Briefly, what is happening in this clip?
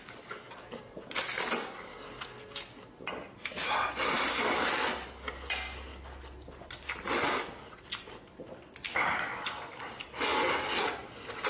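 A person eating noodles.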